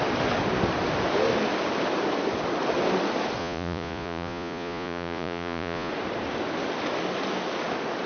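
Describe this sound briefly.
Ocean surf washing at the inlet.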